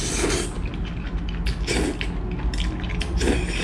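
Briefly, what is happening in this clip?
Person eating saucy, slightly sticky fried prawn noodles with a fork: wet chewing and small mouth clicks throughout.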